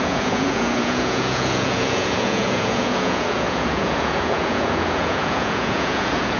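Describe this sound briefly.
Steady traffic noise on a busy multi-lane city street.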